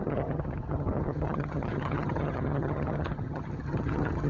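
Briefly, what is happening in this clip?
Wind buffeting the microphone of a phone filming from a moving car's window: a loud, steady, rumbling rush with crackles running through it.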